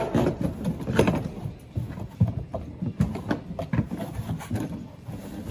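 Irregular knocks, bumps and rustling of a driver in a helmet and racing suit scrambling out of the cockpit of a small three-wheeled prototype car, body and boots knocking against the car's shell.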